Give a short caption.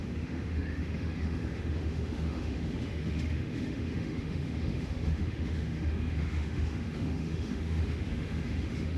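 Freight train wagons rolling past on the track: a steady, continuous rumble of steel wheels on rail.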